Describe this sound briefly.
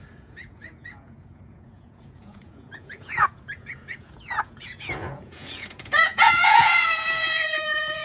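Young chickens making short clucks and calls, with a few scuffling knocks.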